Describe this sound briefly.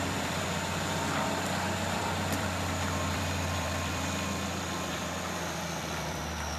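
Cummins NTC 290 turbocharged inline-six diesel of a 1976 Kenworth C500 winch truck running as the truck drives slowly, a faint high whine over the engine note.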